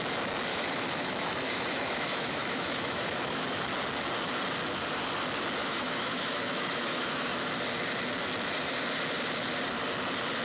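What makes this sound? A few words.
jet engine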